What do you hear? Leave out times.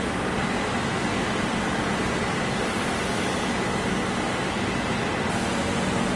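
Motor-driven grinding and polishing wheel running steadily with a whirring hum, a steady low tone and a faint high whine, as a knife's bolster and heel are held against it.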